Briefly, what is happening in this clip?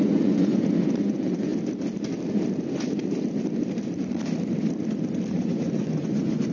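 Airliner cabin noise from a window seat during landing: a steady rush of engines and airflow.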